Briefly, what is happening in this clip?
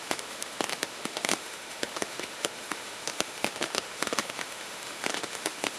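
Raindrops striking a stretched tarp.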